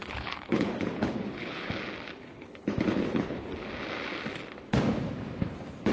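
Aerial firework shells bursting: four main booms about one to two seconds apart, each trailing off in a reverberating rumble, with smaller pops between them. The loudest boom comes about five seconds in.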